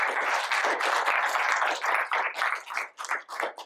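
Audience applauding: dense clapping that thins to scattered separate claps near the end, then stops.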